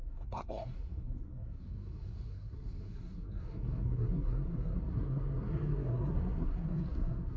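Engine and road rumble inside a Honda City's cabin at highway speed, from its i-VTEC petrol four-cylinder and tyres. The rumble grows louder about three and a half seconds in as the car picks up speed.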